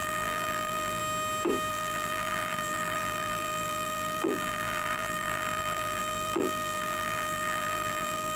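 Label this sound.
pressure test rig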